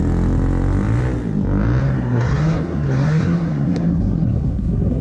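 Hurricane 250 motorcycle's 250 cc liquid-cooled, twin-cam, four-valve engine blipped through its exhaust while standing still: it idles, revs up and down in several quick throttle blips from about a second in, and settles back to idle near the end.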